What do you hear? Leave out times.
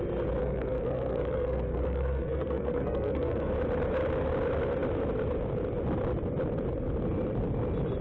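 Suzuki Burgman scooter under way in traffic: steady wind noise on the microphone over the scooter's running and road rumble.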